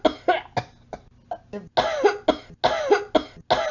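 A person coughing over and over in quick hacking bursts, a few coughs a second, with a pause of about a second early in the run. The coughs are acted for a sick character.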